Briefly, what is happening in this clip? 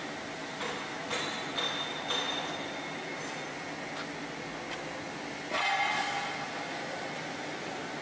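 Steady machinery noise on a welding-machine shop floor.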